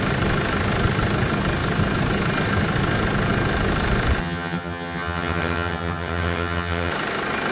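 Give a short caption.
Level-crossing warning bell ringing steadily over idling car engines.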